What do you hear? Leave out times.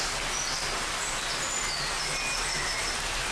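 Steady rush of running water from a small woodland stream, with faint high bird chirps now and then.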